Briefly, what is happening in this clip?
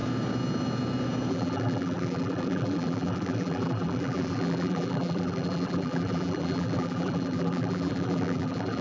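Steady cabin noise inside an Embraer ERJ-135 climbing out after takeoff: its two rear-mounted Rolls-Royce AE 3007 turbofans running at climb power, with a low hum and a few steady whining tones over the rushing air.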